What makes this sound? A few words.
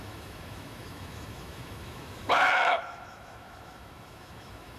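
muntjac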